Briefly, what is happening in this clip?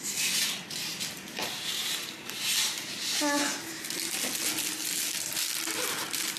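Kitchen utensils and dishes clinking and clattering on a work surface in irregular, quick bursts.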